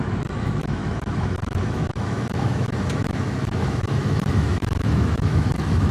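Van driving, heard from inside the cab: a steady low rumble of engine and road noise.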